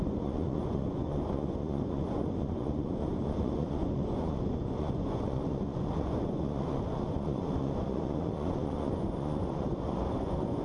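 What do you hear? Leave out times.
Motorcycle at highway speed: a steady, loud rush of wind and road noise picked up by a helmet-mounted camera.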